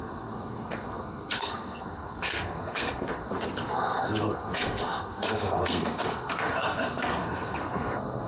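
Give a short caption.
Insects trilling in a steady, high-pitched chorus.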